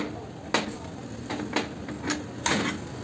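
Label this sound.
hammer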